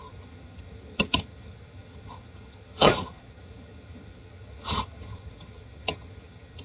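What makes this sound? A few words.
computer clicks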